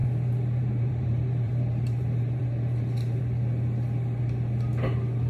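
A steady low hum, like a running fan or appliance, with a faint click near the end.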